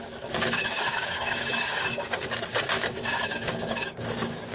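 Hand brush scrubbing rapidly back and forth over the ribbed cooking surface of a cast-iron skillet lid, a continuous rough scraping with a short break about four seconds in. It is brushing out the remains of the burnt-off factory grease from the porous cast iron during seasoning.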